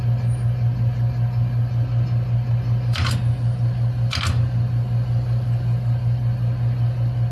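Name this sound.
hum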